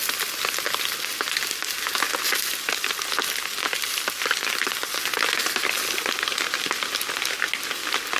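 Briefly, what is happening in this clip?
Rain pattering steadily on a tarp overhead, thick with small sharp drop ticks.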